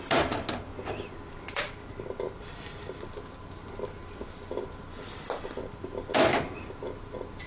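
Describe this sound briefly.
Scattered sharp clicks and knocks of kitchen items being handled and set down during food preparation, over a faint steady hum.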